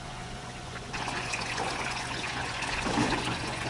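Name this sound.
running water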